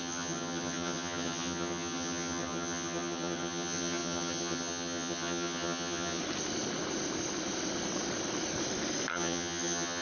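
Portable gas camping stove burner running with a steady rushing hiss under a pan of chicken curry. There is one sharp metallic clink about nine seconds in.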